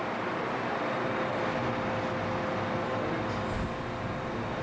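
MTR M-train running through a tunnel, heard from inside the carriage: a steady loud rumble of wheels on rail with a steady hum. There is a brief low bump a little under four seconds in.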